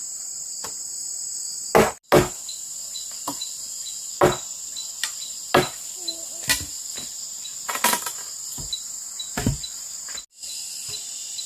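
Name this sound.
chopping wood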